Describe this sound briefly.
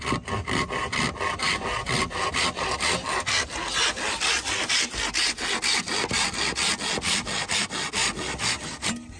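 Japanese pull saw (Z-saw) cutting through a green bamboo pole in quick back-and-forth strokes.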